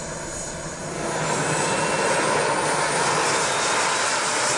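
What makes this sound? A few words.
model jet turbine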